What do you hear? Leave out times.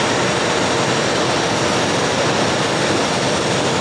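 Steady rushing noise of an aircraft carrier's flight deck, an even roar of wind and distant machinery with no distinct events.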